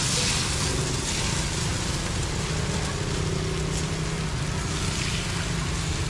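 Steady low rumble of motor vehicle traffic, with an engine hum standing out briefly in the middle.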